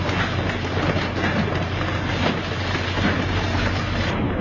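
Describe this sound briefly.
Freshly landed tuna thrashing in a bin, their tails drumming in rapid knocks against its sides.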